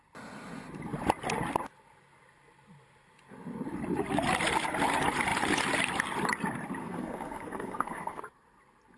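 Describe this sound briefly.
Scuba diver breathing underwater through a regulator.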